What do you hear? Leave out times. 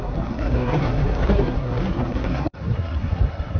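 Off-road 4x4 driving over a rough dirt track, heard from inside the cab: a steady engine and road noise with loose rattling and wind buffeting from the open window.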